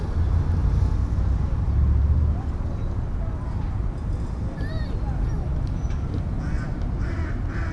Hacienda del Campestre, Hacienda del Campestre, León, Gto., Mexico - Parque de Los Cárcamos, caminando despacio desde el lago a la puerta de Adolfo López Mateos.
Parque de Los Cárcamos, walking slowly from the lake to Adolfo López Mateos’ door.
I made this recording on october 2nd, 2021, at 1:46 p.m.
I used a Tascam DR-05X with its built-in microphones and a Tascam WS-11 windshield.
Original Recording:
Type: Stereo
Esta grabación la hice el 2 de octubre de 2021 a las 13:46 horas.
2 October 2021, 13:46